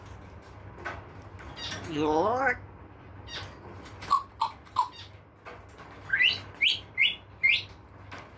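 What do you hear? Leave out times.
African grey parrot whistling and chirping in short scattered calls.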